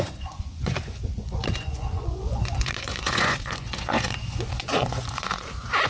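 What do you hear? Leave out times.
Knife chopping and prying at the base of bamboo shoots.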